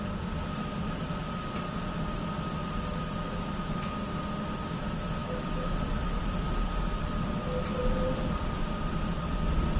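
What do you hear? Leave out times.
Tatra KT8D5 articulated tram running, heard from inside the passenger saloon: a steady low rumble of wheels and car body on the track.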